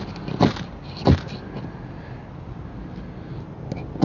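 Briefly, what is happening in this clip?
Ferro rod scraped with the awl of an Ozark Trail 8-in-1 multitool, which stands in for a striker because the blade is too dull.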